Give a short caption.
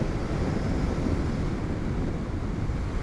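Riding wind rushing over the helmet-mounted camera's microphone, over the running engine of a Kawasaki Z650, a 649 cc parallel-twin, at road speed.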